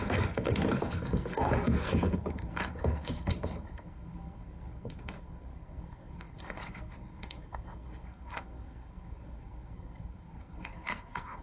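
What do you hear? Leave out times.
Crinkling and rustling of toy packaging handled on a tabletop.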